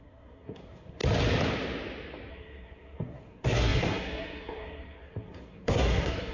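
A basketball slammed against a wall in repeated chest passes: four loud impacts about two and a half seconds apart, each echoing around a large sports hall. Fainter knocks come between them as the ball comes back.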